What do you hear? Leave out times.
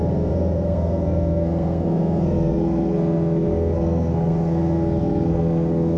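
Cessna 172 Skyhawk's piston engine and propeller running steadily in flight: a constant low drone made of several steady pitched tones, with no change in speed.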